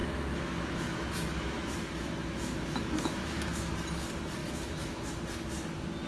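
A steady low background hum with a faint droning tone, and a couple of faint light ticks a little after two and a half seconds in.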